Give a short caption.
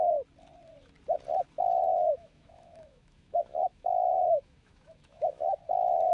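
Spotted dove cooing over and over.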